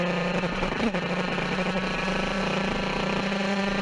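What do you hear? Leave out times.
Jawa 50 racing motorcycle's small two-stroke single-cylinder engine run hard at high revs: its pitch climbs steadily and drops sharply at each upshift, about half a dozen times.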